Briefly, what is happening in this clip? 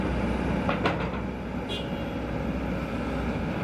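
Kobelco SK200 excavator's diesel engine running steadily under hydraulic load while it loads soil into a dump truck, with the truck's diesel engine running alongside. A few sharp knocks and thuds, from the bucket and the soil dropping into the steel truck bed, stand out above the drone.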